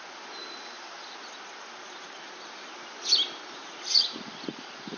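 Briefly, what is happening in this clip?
Outdoor meadow ambience.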